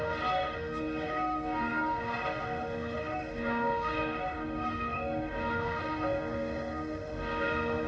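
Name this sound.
church bell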